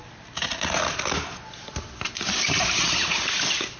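Rustling and crinkling of paper and plastic-wrapped product packaging being handled close to the microphone, in a short burst about a second in and a longer stretch from about two and a half to four seconds.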